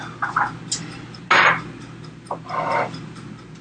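Objects being handled on a kitchen counter: a few light knocks, and one sharp clack about one and a half seconds in, as a serving platter is picked up.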